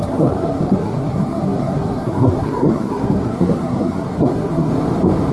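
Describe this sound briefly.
Siemens Desiro electric multiple unit heard from inside a passenger coach: a steady running rumble with irregular short knocks, and a faint thin tone coming and going.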